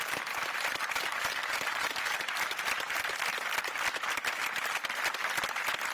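Large crowd applauding: dense, steady clapping.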